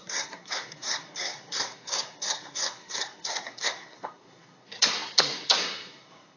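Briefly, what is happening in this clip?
A socket ratchet clicking in quick runs with short pauses as it undoes the 10 mm nuts holding the air filter elbow on a small Honda engine.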